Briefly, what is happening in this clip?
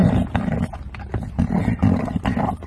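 Animal calls from two clips.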